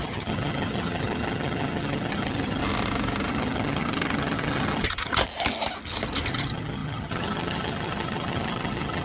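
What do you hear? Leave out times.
Car engine idling steadily while the slowly rolling tyre crushes objects.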